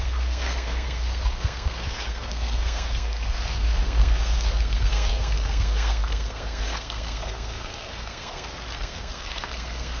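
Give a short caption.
Low wind rumble on a phone's microphone over a faint, steady trickle of water from a small garden fountain.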